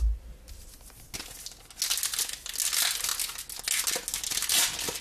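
Foil Pokémon booster pack wrapper crinkling and crackling in the hands as it is torn open, in a quick run of crackles from about two seconds in. A low thump comes right at the start.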